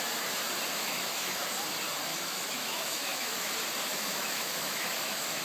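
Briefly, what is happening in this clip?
Wave pool surf: artificial waves breaking and rushing across the pool in a steady wash of water noise, with the voices of swimmers in the background.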